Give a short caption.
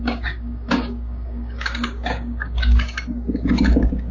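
Two metal spatulas chopping and scraping golden kiwi and cream on a stainless-steel ice-cream cold plate: fast, uneven clacking taps of the blades on the plate.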